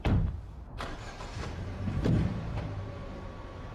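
Car doors slamming shut: two loud slams about two seconds apart, with a lighter knock about a second in.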